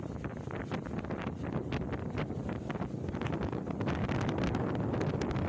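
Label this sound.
wind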